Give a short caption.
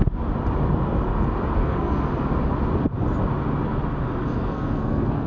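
Steady road and wind noise of a moving car, heard from inside the car.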